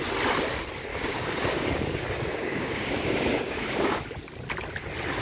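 Small waves breaking and washing up on a sandy beach, the surf swelling louder a few times as each wave comes in.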